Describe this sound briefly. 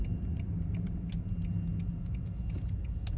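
Low, uneven rumble of motor vehicles running close by, with a few short clicks and knocks.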